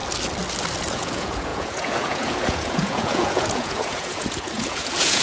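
Steady wash of sea water on the shore. Near the end a plastic bag rustles.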